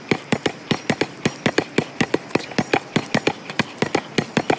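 A basketball dribbled hard and low on a concrete court in a pound-and-crossover drill: a fast, even run of sharp bounces, about six a second.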